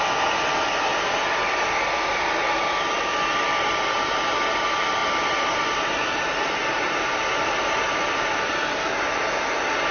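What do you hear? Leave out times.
Handheld hair dryer with a diffuser attachment running steadily while drying wet curly hair.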